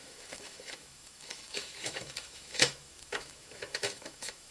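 Fan-fold printer paper being fed around the platen of a Teletype Model 43 teleprinter: faint paper rustling and handling with scattered small clicks, the sharpest a little before three seconds in.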